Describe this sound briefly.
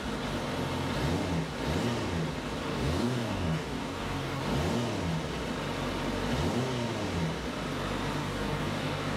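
2010 Suzuki GSX650F's 656 cc inline-four engine idling.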